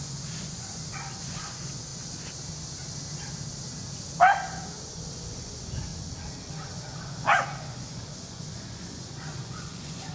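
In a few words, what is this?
dog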